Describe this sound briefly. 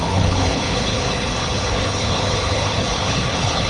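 Cordless drill driving a torque-multiplier wrench attachment.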